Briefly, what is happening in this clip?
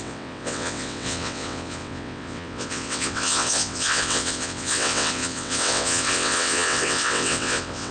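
A cardboard trading-card mega box being torn open and its foil card packs crinkling and tearing as they are handled and opened.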